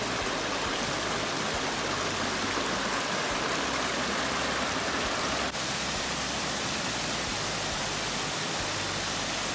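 Steady rushing of a small brook flowing over rocks, then, after a cut a little over halfway through, a small cascade pouring over a rock ledge with the same even rush of water.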